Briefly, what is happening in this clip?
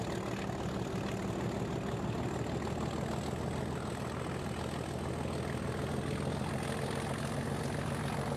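Class 37 diesel locomotive's English Electric V12 engine working under power, heard close by from a train window.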